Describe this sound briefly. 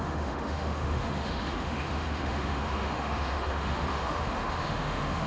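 Outdoor ambience: a steady background hiss with small birds chirping faintly now and then.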